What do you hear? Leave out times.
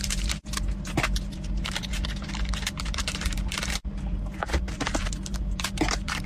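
Foil stick sachets crinkling and being snipped open with scissors, their powder shaken out into a plastic tray: a busy, irregular run of sharp clicks, snips and crackling rustles.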